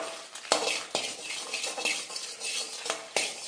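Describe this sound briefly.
Steel spoon stirring dried red chillies in a metal kadai, scraping and clinking against the pan several times.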